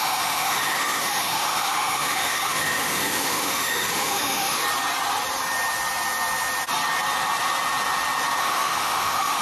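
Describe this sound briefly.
Handheld hair dryer running steadily, a rush of air with a thin high whine.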